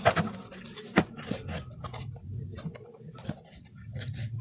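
Handling noise from a plastic oil-bottle holster and a strap with a metal buckle being fitted together: scattered clicks, knocks and rustles, the sharpest about a quarter-second and a second in.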